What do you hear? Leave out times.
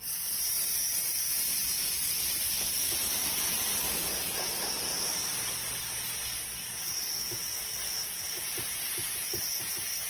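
Compressed-air blow gun hissing steadily as it is played lightly over a wet drywall-compound coating on foam patterns to pop trapped bubbles.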